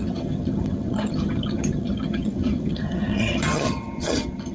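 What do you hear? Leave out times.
Kitchen utensils clinking, knocking and scraping against a cooking pot and bowl as leftover pasta is scooped out.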